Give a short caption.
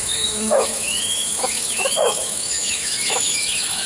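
Insects chirring in a steady high-pitched drone, with scattered short bird and animal calls now and then.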